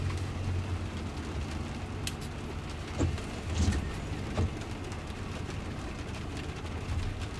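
Steady low hum inside the cabin of a Jaguar I-Pace electric car in the rain, with a couple of short swishes near the middle as the windshield wiper sweeps the glass.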